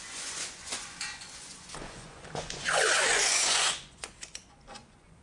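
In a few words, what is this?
tape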